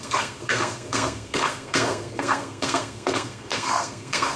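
A spoon stirring thick semolina halwa in a kadai, scraping the pan in short, regular strokes about twice a second. The halwa has cooked down to the stage where it comes away from the kadai and the ghee starts to separate.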